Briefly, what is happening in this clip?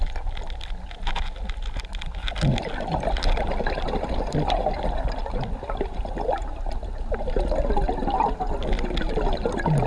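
Scuba diver breathing through a regulator underwater.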